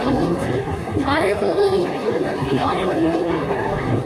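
People talking and chattering, several voices at once, with no other distinct sound.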